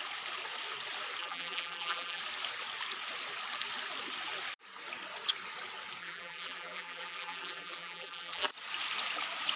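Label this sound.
stream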